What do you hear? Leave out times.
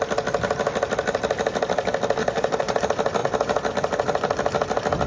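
Bing vertical toy steam engine running steadily, driving its line shaft and belt-driven tin workshop models: a rapid, even mechanical ticking beat that holds constant.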